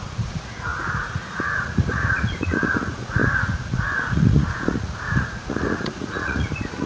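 A bird calling in a long, evenly paced series of short notes, about one every 0.6 seconds. Low thumps and rumble from the phone being carried sound underneath.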